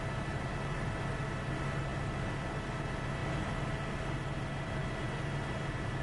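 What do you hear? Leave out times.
Helicopter in steady flight heard from inside the cabin: a loud, even low drone from the rotor and engine, with a thin, steady high whine over it.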